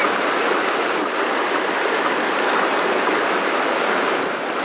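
Steady rush of water as a Hummer's tyres plough through seawater washed over the road by storm overwash, with a couple of faint high chirps near the start.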